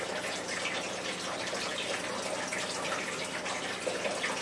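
Steady hissing background noise with a faint low hum.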